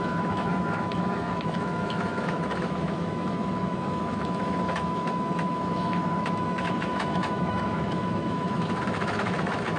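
Ship's bridge ambience underway: a steady low hum with a constant high whine, and scattered light clicks and rattles that come in clusters around the middle and toward the end.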